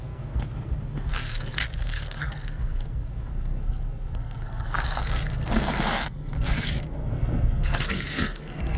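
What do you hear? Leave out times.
Jeep Gladiator running slowly with a steady low rumble, while branches and brush scrape and swish across the truck and the hood-mounted camera in three loud rushes.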